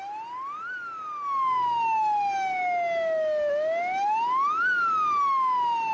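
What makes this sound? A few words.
siren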